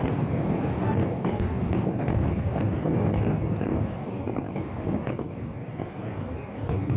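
Aerial fireworks display going off continuously: a dense low rumble of booms peppered with many sharp cracks and pops, easing off a little about halfway through, with a few louder single cracks near the end.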